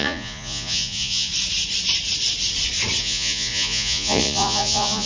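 A large iron kadhai being scoured by hand, with fast, even scrubbing strokes, about seven a second, rasping against the metal as it is cleaned.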